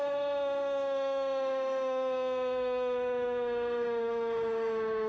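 A male football commentator's drawn-out goal call, 'Gol', held as one long loud note that slowly falls in pitch and begins to fade near the end.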